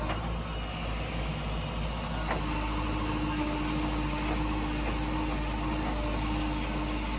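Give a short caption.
Heavy diesel engines of JCB 3DX backhoe loaders and a tipper truck running steadily, with a few sharp knocks.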